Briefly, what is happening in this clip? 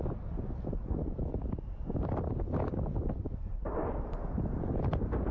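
A series of bomb blasts from airstrikes.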